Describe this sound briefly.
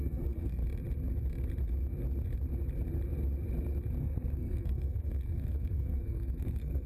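Wind rumbling steadily on the microphone of an action camera mounted on a moving road bike, a loud, unbroken low rumble.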